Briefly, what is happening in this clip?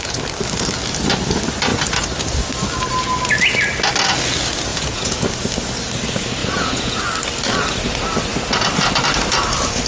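Beef slices sizzling and crackling on a wire grill mesh over charcoal, with sharp clicks from metal tongs turning the meat on the mesh.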